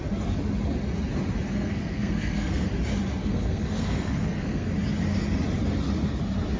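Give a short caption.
CSX freight train's tank cars and covered hopper cars rolling past: a loud, steady rumble of steel wheels on the rails.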